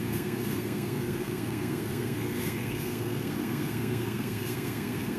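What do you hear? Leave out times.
Electric hair clippers running with a steady buzz while trimming the hair around the ear.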